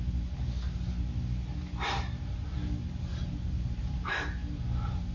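Three short, sharp breaths forced out by a man swinging a kettlebell, timed with the swing, over a faint steady low hum of room tone.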